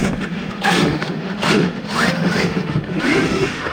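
Electric motor of an RC truck revving repeatedly: a series of rising whines, each lasting under half a second, over a steady low drone.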